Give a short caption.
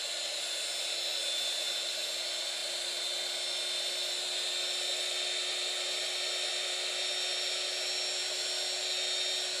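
Craft heat tool running steadily, blowing hot air over a wet watercolour card to dry it: an even rush of air with a constant motor whine.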